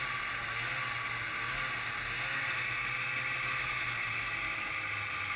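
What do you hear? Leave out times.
1995 Ski-Doo Grand Touring snowmobile's two-stroke engine running at steady trail speed, heard from on board the sled.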